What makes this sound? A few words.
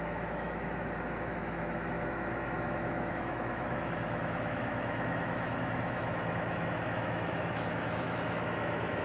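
diesel engine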